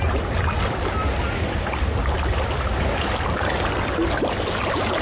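Sea water washing and splashing in the shallows, with a louder splash near the end.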